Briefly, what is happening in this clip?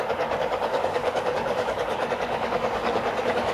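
Narrow-gauge steam trains running: a double Fairlie locomotive passes with its carriages.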